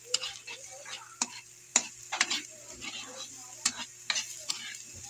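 Metal spatula scraping and knocking against a wok as julienned carrots and onions are stir-fried, in irregular strokes about two a second.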